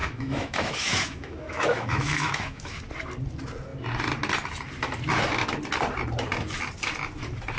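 A wet, lathered dog being scrubbed by hand, giving a run of short rubbing and squelching rustles. The dog pants through it.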